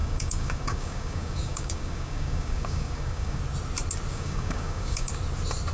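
About a dozen light clicks at a computer, scattered and several in quick pairs, over a steady low hum.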